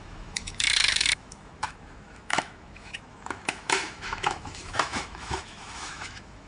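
Cardboard retail box of a Samsung 870 EVO SSD being opened by gloved hands. There is a loud half-second rasp about half a second in, then a run of short scrapes and taps as the inner tray slides out of the outer sleeve.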